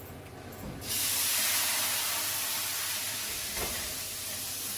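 Tap water pouring onto a hot, scorched cooking pan in a steel sink, hissing into steam; the hiss starts suddenly about a second in. A small knock of the pan against the sink comes about two-thirds of the way through.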